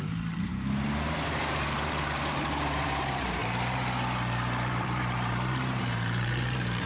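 Engine of a tracked rice-hauling carrier loaded with sacks of rice, running steadily as it crawls over rough ground, louder and noisier from about a second in.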